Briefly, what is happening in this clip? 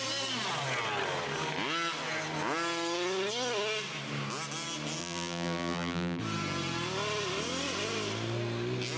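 Losi radio-controlled truck's small two-stroke engine revving up and down over and over as the truck is driven, its pitch rising and falling sharply with each burst of throttle.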